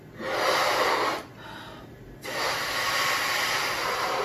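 A person breathing hard into a rubber balloon to inflate it: a breath of about a second, then a longer blow of about two seconds near the end.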